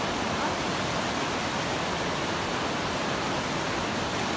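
Rapids of a broad, shallow river rushing over boulders: a steady, even sound of white water.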